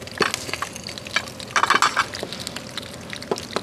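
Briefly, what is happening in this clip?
Scattered light clinks and taps of kitchen utensils and dishes.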